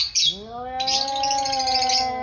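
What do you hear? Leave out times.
Small birds chirping busily throughout. Three long, drawn-out pitched calls from a larger animal rise and fall over it.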